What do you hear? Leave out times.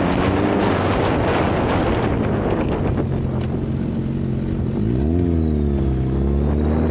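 Motorcycle engine on an off-road ride.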